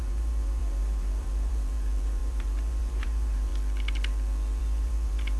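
Steady low electrical hum, with a few faint clicks from computer input: one about two and a half seconds in, a quick cluster about three and a half seconds in, and several more near the end.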